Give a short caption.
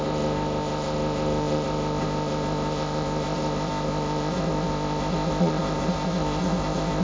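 Steady, faint electrical mains hum with a stack of even overtones.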